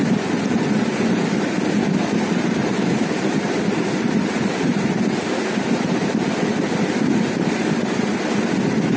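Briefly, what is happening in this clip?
Steady low rumbling background noise with no speech.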